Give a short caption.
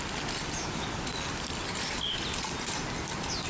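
Birds chirping a few short times over a steady low background rumble, with scattered light clicks.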